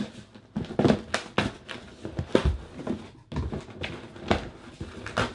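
Packing tape on a cardboard box being slit open with a blade and the cardboard flaps pulled apart: a run of irregular sharp rips, scrapes and crackles of tape and cardboard.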